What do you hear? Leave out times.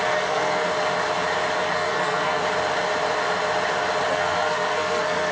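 Knee-type milling machine running steadily, a constant motor-and-spindle noise with a steady mid-pitched whine.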